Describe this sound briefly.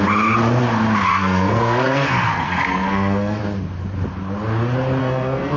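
A small race car's engine revving hard through the corners, its pitch climbing and dropping several times as the driver works the throttle and gears. Tyres squeal in short bursts as the car slides through the turns.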